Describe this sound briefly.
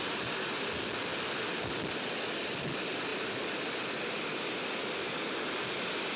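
River water pouring over a low weir into churning whitewater: a steady rushing noise.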